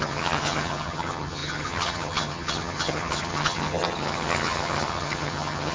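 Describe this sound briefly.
Seashore ambience: waves washing.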